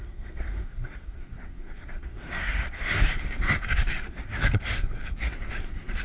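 Snowboard sliding and scraping over packed snow on a downhill run, in rough surges from about two seconds in, under a low rumble, with the rider breathing hard.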